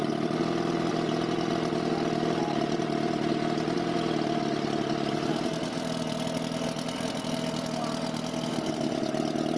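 Motorboat engine idling steadily, dipping slightly in level about six seconds in.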